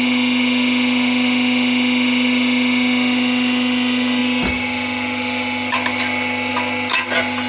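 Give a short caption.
Electric hydraulic wool press running with a steady hum as the press head is lowered onto a finished bale.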